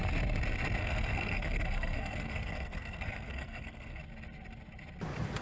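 Motorcycle running at highway speed, heard from a helmet-mounted camera as engine rumble mixed with wind rush on the microphone, growing quieter over several seconds. It cuts off suddenly about four and a half seconds in, followed by a sharp knock near the end.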